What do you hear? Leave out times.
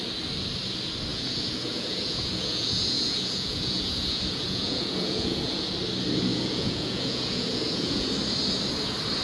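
Steady high-pitched insect chorus swelling a little now and then, over wind rumbling on the microphone.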